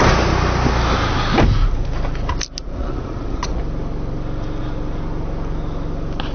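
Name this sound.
car engine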